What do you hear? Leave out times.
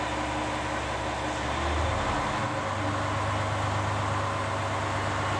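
KiHa 47 diesel railcar's engine running at the platform.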